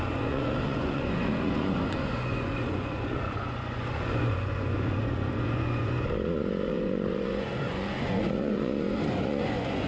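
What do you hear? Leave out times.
Yamaha WR-F single-cylinder four-stroke enduro motorcycle engine ridden hard off-road, revving up and dropping back again and again as the rider works the throttle and gears.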